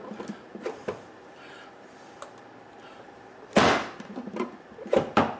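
Plastic Freshware vegetable chopper being worked on a wooden table to dice a bell pepper: a few faint clicks, then a loud sharp clack about three and a half seconds in and two smaller clacks a second later as the lid is pushed down and handled.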